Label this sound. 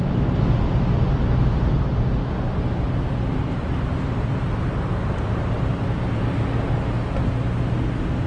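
car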